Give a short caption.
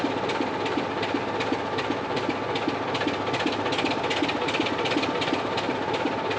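Diesel locomotive engine running steadily at constant revs, its rapid even firing beats topped by a steady whine.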